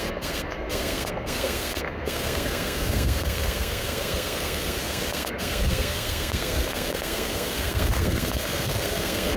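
Steady hiss of storm rain and wind in the trees, with a few low gusts rumbling on the microphone and a few light ticks of drops.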